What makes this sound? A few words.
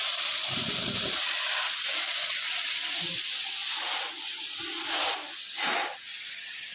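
frying food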